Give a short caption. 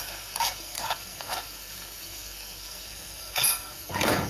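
Chicken kababs sizzling gently in cream in a pan on a low flame, with a cooking utensil knocking and scraping against the pan several times.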